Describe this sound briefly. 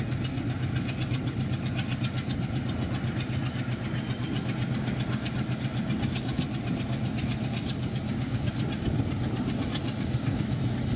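Train running along the track: a steady rumble with the rhythmic clatter of wheels over rail joints.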